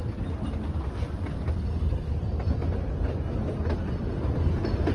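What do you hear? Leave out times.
Carriage of a narrow-gauge steam train running along the track: a steady heavy rumble with the clatter of wheels over the rails.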